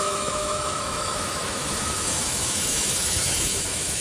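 Steady hiss, brightest in the high range, with faint held tones that fade out within the first two seconds.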